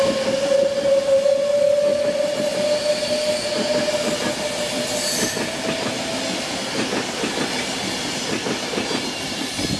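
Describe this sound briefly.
Virgin Trains Class 390 Pendolino electric train running past along the platform.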